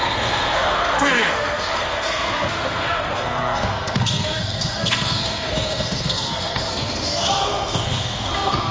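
Basketball being dribbled and bounced on the court amid the voices of players and spectators during a game.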